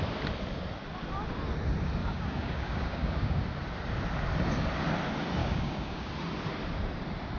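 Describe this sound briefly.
Waves breaking on a sandy beach with wind buffeting the microphone: a steady rush of surf and wind noise.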